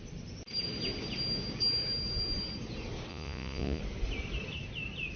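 Outdoor rural ambience. A faint high ringing tone starts about a second in and fades out by about three seconds. Near the end a bird chirps a quick run of repeated notes.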